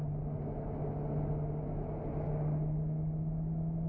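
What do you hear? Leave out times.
Car engine heard from inside the cabin while lapping a race circuit, pulling under load with its note slowly climbing.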